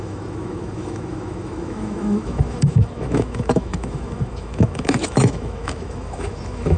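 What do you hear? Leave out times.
Honeybees buzzing steadily over an open hive.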